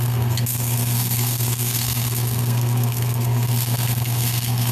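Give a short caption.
Dried ancho chiles, tomato, onion and garlic sizzling as they toast in a nonstick frying pan, with a few sharp clicks of metal tongs against the pan as the pieces are turned. A steady low hum runs underneath.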